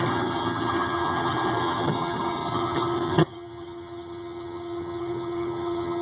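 Small HVAC vacuum pump running with a steady hum, drawing a vacuum down through an investment-casting flask just before the pour. A single sharp click about halfway through, after which the sound drops and slowly builds back.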